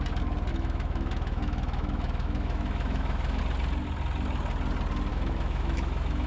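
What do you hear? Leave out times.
Small farm tractor's diesel engine running steadily under way, heard close up from on board, with a steady low engine beat.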